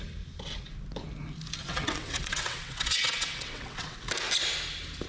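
A large ceramic floor tile being turned and set down onto its bed of tile adhesive, scraping and clicking against the neighbouring tiles: a run of gritty scrapes and small knocks, busiest in the middle.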